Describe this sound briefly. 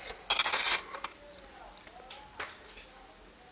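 Bangles on the wrist clinking and jingling, with light clicks and rustles of the cloth and measuring tape as hands work on the fabric.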